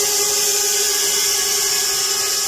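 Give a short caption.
Parrot Bebop 2 quadcopter's propellers running in flight: a steady whine made of several held tones over a hiss.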